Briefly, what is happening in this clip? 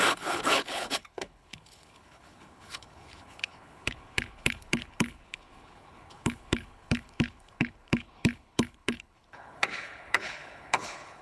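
Hatchet blows on a cedar log, quick repeated sharp strikes.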